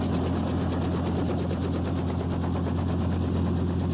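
Helicopter running close by: a steady low hum under the rapid, even chop of the rotor blades.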